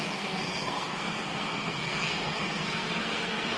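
Racing kart's two-stroke engine heard from the onboard camera at speed, its note held fairly steady, with a constant hiss of wind and wet-track spray over it.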